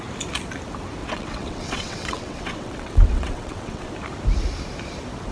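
A person quietly biting and chewing a mouthful of fresh, fairly firm fig, with faint wet mouth clicks and small crunches. Two soft low thumps come about three and four and a half seconds in.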